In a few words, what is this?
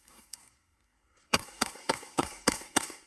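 pistol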